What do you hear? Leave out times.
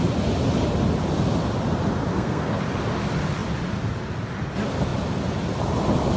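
Surf breaking and washing up a sandy beach, with wind on the microphone.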